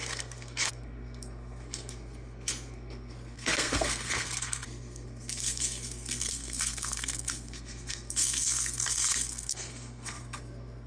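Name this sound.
knife cutting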